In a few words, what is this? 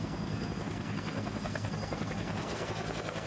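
jet, helicopter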